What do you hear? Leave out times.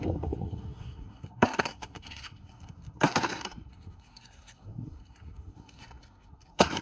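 Die-cast toy cars and a clear plastic storage case being handled.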